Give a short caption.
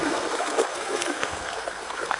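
River water flowing and rippling steadily through a shallow riffle.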